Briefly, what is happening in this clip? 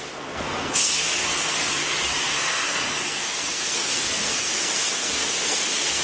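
Plastic-container forming press running with a steady, loud hiss of compressed air.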